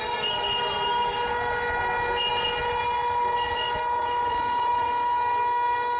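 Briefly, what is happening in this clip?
Electric locomotive's horn held in one long, steady blast as the train approaches, over the rumble of the train on the track.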